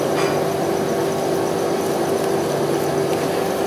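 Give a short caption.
Rolled-ice-cream machine's refrigeration compressor humming steadily, with a few faint ticks as small tomatoes drop onto its steel cold plate.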